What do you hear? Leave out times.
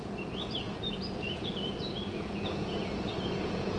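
A Siemens Taurus electric locomotive (class 1047) running toward the listener at the head of a passenger train, growing steadily louder as it nears.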